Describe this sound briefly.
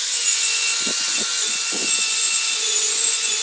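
Electric angle grinder running with an abrasive disc against the steel of a crowbar: a steady motor whine over a gritty grinding noise.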